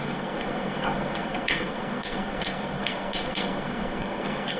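A string of sharp little clicks from fingers pressing and fitting parts onto a mobile phone's circuit board, starting about one and a half seconds in.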